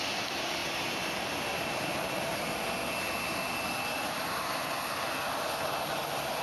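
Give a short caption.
Boeing 737 jet airliner's turbofan engines at taxi power: a steady jet engine noise.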